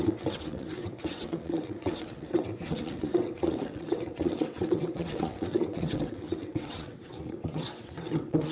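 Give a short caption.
Hand plane shaving across a laminated construction-pine 2x4 benchtop in quick repeated strokes, flattening the ridges between the boards.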